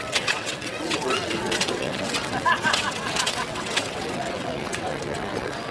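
Murmur of spectators' voices, broken by several sharp clanks of steel swords striking armour as two mounted knights fight.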